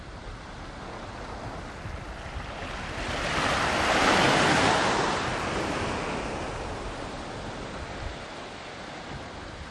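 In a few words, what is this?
waves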